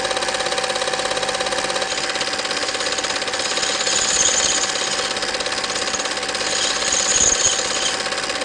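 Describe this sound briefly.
Steady mechanical whirr and clatter of a running film projector.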